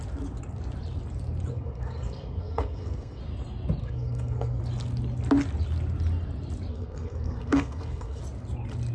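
Eating sounds: a few sharp clicks of forks against plates among soft, wet noodle-eating mouth sounds, over a low steady hum.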